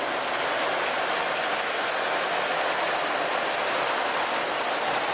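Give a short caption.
Several electric three-rail model trains running at once, giving a loud, steady rumbling whir of motors and metal wheels on track.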